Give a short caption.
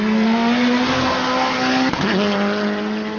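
Turbocharged four-cylinder time attack race car engine pulling hard, its note climbing steadily.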